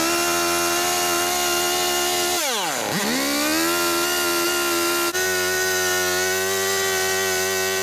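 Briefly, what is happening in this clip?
Small two-stroke Stihl MS 170 chainsaw, running an aftermarket replacement engine, carving yellow pine. Its engine pitch drops sharply and climbs back again and again through the first two-thirds.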